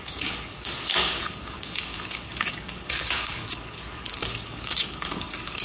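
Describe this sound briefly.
Store-bought clear slime being pressed, pulled and handled in a plastic tray: irregular sticky clicks and pops, with a few sharper snaps.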